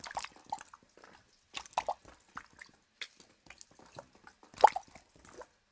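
Water dripping into holes in cold snow: irregular short drips and plops at uneven intervals, the loudest drops about one and a half seconds in and about four and a half seconds in.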